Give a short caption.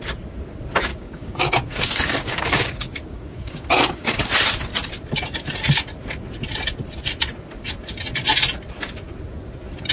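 Steel latch needles clicking and scraping as they are slid one at a time into the slots of a Dean and Bean sock machine's plastic needle cylinder, with small metallic jingles from the loose needles in the hand. The clicks come irregularly, with a few longer scrapes.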